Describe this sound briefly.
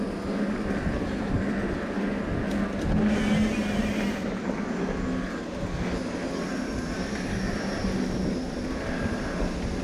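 Mountain bike rolling over a rocky trail: steady tyre and drivetrain noise with irregular knocks and rattles.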